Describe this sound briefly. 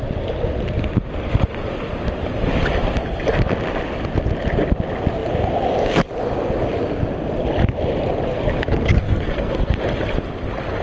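Water rushing and sloshing around a rider sliding down a water slide tube, heard close up on a camera carried by the rider.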